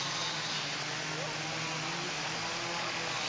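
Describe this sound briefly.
A two-stroke chainsaw running and cutting wood, its pitch rising and falling again and again with the throttle.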